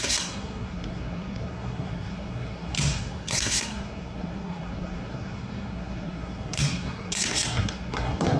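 Spring-loaded desoldering pump (solder sucker) snapping sharply as its trigger releases the plunger to suck molten solder off circuit-board joints, twice about four seconds apart, each snap followed about half a second later by a short scraping clatter as the plunger is pushed back down to cock it. A few lighter clicks near the end.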